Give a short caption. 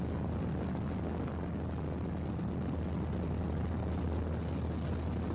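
Steady low engine drone from the filming craft.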